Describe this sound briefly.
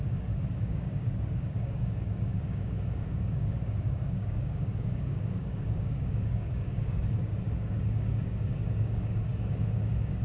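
Steady, dense low rumble of heavy farm machinery while a Claas forage harvester chops maize alongside a tractor and trailer.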